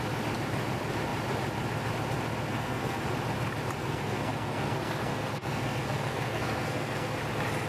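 Off-road rally truck's engine running with a steady low rumble as the truck drives through a muddy track.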